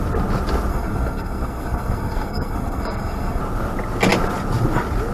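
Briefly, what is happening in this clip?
Steady low rumble of a car driving slowly on a snow-covered road, heard from inside the cabin.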